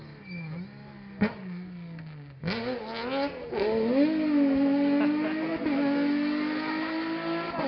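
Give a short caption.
Rally car engines at high revs.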